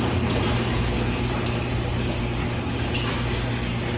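Steady hum of an aquarium water pump with water running, an even low drone under a constant rush of water that does not change.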